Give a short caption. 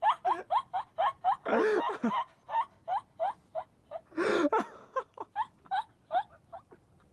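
A young woman's peculiar laugh.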